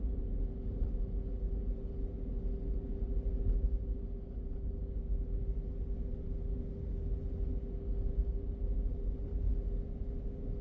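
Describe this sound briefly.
Car driving at steady speed, heard from inside the cabin: a steady low rumble of tyres on a concrete road.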